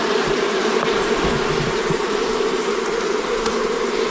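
Honey bee colony buzzing around its nest after the tree trunk holding it has been split open: a steady, dense hum, with a faint click about a second in.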